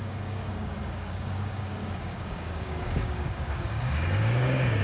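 Heavy dump truck's diesel engine running hard while bogged in deep mud, with a steady low drone; about four seconds in the revs rise and fall back once as it gets louder.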